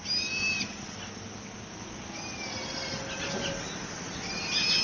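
An animal's high-pitched call, given three times: once just after the start, once in the middle and once near the end, each about half a second long.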